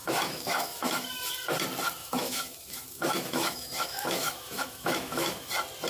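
Wooden spatula stirring and scraping chopped onions and ground spices around a nonstick frying pan in quick repeated strokes, two or three a second, with the mixture sizzling. The spices are being toasted in the pan until their raw smell goes.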